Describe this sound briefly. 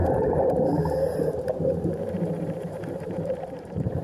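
Scuba diver breathing underwater through a regulator.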